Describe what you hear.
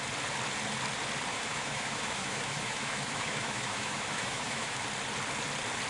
Soundscapes > Nature
Concrete boxes waterfall
Water flows through rectangular concrete boxes. Park, river bank. 2025-09-20 16.37.56 Stereo. Recorded on a mobile phone.
nature, water